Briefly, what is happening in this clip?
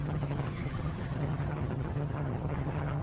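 Wind buffeting the microphone of a camera moving at speed with a bicycle racer: a loud, steady, low rumble that does not let up.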